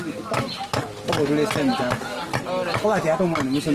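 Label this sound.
axe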